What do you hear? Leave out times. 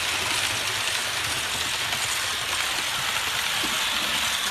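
HO-scale Märklin BB 9278 model electric locomotive and its coaches running along the track: a steady whirring hiss of the motor and wheels on the rails.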